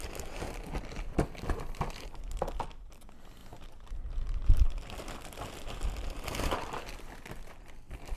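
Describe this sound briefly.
Packaging of boxed miniatures kits crinkling and rustling as it is handled, with a few louder knocks.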